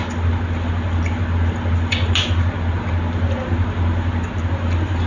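Small sounds of people eating at a table: a few short sharp clicks of dishes, the clearest about two seconds in, over a steady low hum.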